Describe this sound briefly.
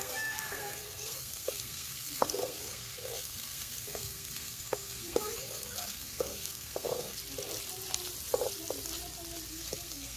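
Pork, onion and bell pepper strips sizzling in a metal wok, with a wooden spatula repeatedly scraping and tapping against the pan as it stirs.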